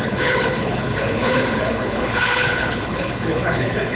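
Indistinct chatter of people in a hall over a steady low hum, with one louder voice about two and a half seconds in.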